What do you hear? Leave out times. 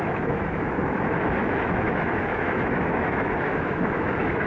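Steady rushing of wind and sea water, with wind on the microphone.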